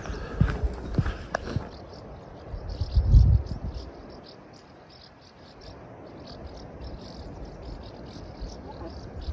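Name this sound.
horse hooves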